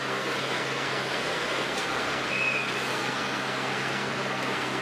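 Steady hiss of rain falling on wet pavement, with a steady low hum underneath.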